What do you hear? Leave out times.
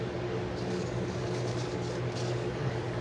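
A steady low mechanical hum fills the room, and over it come faint, short scratchy strokes of a straight razor cutting a week's growth of stubble through lather, at several moments.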